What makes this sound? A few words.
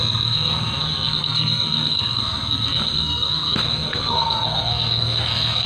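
insects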